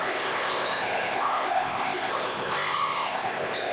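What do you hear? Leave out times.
Basketball being dribbled on a gym's hardwood floor, with steady crowd chatter and shouts from players and spectators.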